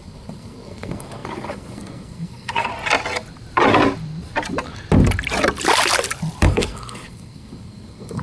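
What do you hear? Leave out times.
Double-bladed kayak paddle strokes: the blades dipping and splashing in the water at an uneven pace, with a few sharp knocks.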